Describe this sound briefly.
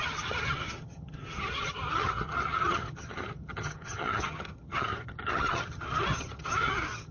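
Axial Wraith RC rock crawler's electric motor and geared drivetrain whining in short stop-start bursts as it crawls over rocks, tyres scraping on stone.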